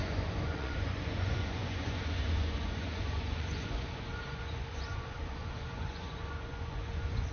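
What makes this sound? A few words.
back-up alarm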